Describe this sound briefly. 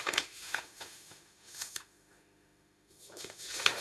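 Pages of a paper catalogue being turned.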